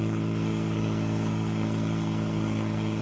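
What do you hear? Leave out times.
Portable fire pump engine held at high revs, pumping water through the attack hoses.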